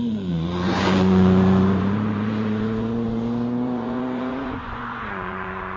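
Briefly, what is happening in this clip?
Lexus IS200's 2.0-litre straight-six running through a Cobra Sport resonated cat-back exhaust as the car accelerates.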